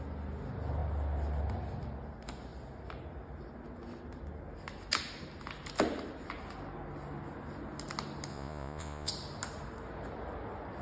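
Vinyl wrap film being handled and trimmed at the edge of a car door: scattered sharp ticks and snaps, the loudest about six seconds in, over a steady low hum.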